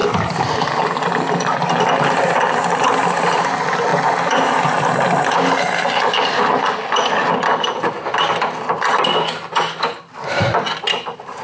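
Rapid metallic clicking and rattling as an electric water heater's heating element is worked out of its threaded port and the new one is threaded in by hand. Over the first half this sits on a steady rush, which is the tank's water spilling from the open port into a bucket; near the middle the rush stops and only the clicks go on.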